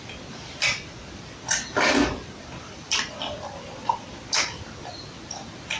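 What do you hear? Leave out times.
Close-up eating sounds of a meal of rice and chicken curry eaten by hand.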